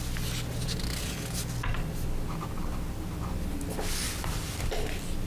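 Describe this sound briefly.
Papers rustling and pens scratching as documents are handled and signed, with scattered small knocks and clicks over a low steady hum.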